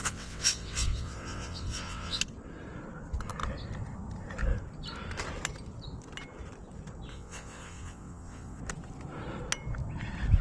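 Metal climbing gear on a harness (carabiners, cams and nuts) clinking and jingling in short, irregular clicks as the climber moves up a crack.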